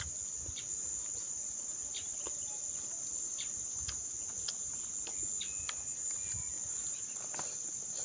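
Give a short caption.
Steady, high-pitched chorus of insects.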